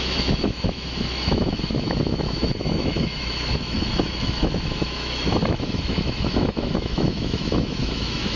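Wind buffeting the phone's microphone: a loud, continuous crackling rumble, with a thin steady high whine above it.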